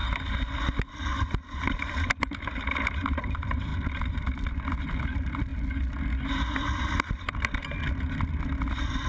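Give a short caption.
Mountain bike riding a dirt singletrack: steady wind buffeting on the microphone over a low rumble from the tyres, with scattered sharp rattles and knocks from the bike over bumps.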